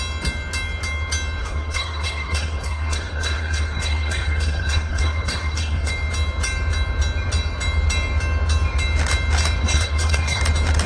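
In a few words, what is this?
locomotive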